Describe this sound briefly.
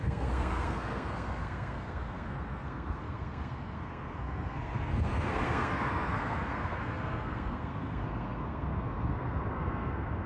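Twin-engine widebody jet airliner landing: a steady jet-engine noise as it comes in on approach and flares over the runway.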